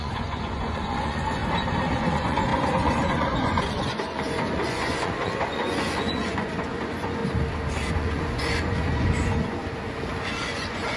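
Crawler bulldozer at work: diesel engine running with its steel tracks clanking and squealing as it moves, the clanks coming thicker in the second half.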